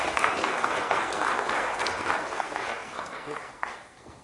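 Audience applauding: many hands clapping together, which fades out about three and a half seconds in.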